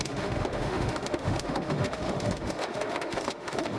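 Hailstones and heavy rain pelting a car's body and glass, a dense, continuous patter of many sharp knocks.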